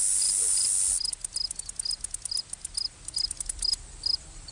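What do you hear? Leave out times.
Crickets chirping: a fast run of short chirps with a low hum under it.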